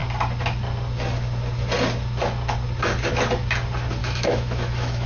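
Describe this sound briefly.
Cardboard being trimmed with a box cutter: irregular short scraping and snapping cuts, with the cardboard rubbing and knocking as the piece is tried in the box.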